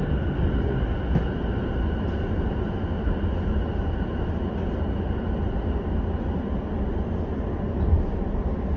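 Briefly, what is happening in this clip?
Running noise inside a Sotetsu 11000 series electric train car: a heavy rumble of wheels on rail.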